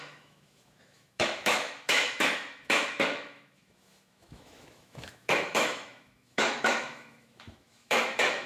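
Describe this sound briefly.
Rubber mallet striking the steel joints of a metal bed frame to seat them, in quick groups of two to four blows with short pauses between, each blow ringing briefly in the metal.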